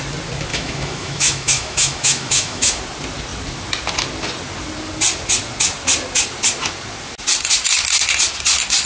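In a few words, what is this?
spray paint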